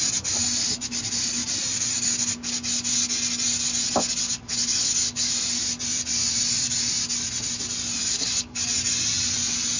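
Aerosol spray adhesive hissing from the can in long bursts, cut off briefly about three times as the nozzle is let go, over a faint steady hum.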